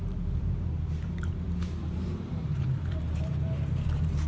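A man chewing food, with faint mouth clicks, over a steady low hum.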